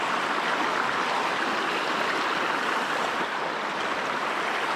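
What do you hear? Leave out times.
Fast-flowing river water rushing steadily over rocks in a shallow riffle.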